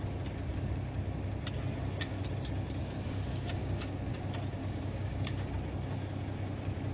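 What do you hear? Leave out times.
Mercedes truck diesel engine idling steadily, a low even hum, with scattered light metallic clicks from wrenches working on the fuel-injector lines.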